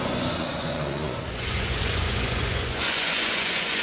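Hydraulic tunnel drilling rig running at a rock face: a steady engine drone that gives way to a louder hiss about three seconds in.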